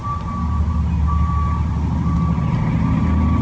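Heavy truck engine running with a steady low rumble that grows louder, with a high tone over it that comes and goes.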